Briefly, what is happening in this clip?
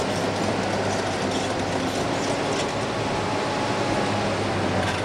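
Liebherr R962 Litronic hydraulic crawler excavator working: its diesel engine runs steadily under a wavering hydraulic whine that rises and falls with the load, over a continuous mechanical rattle.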